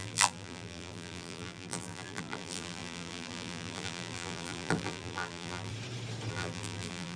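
Masking tape being pulled off the roll and pressed onto timber: a few short rips and crackles, the sharpest about half a second in, over a low background hum.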